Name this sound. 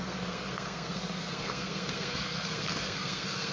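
engine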